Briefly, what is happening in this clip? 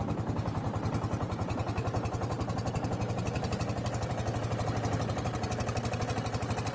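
Motorboat engine running steadily under way, a loud unbroken drone with a rapid even pulse that holds a constant speed.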